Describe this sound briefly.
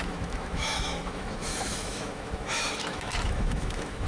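Metal chains and padlocks clinking and jangling in short, sharp bursts.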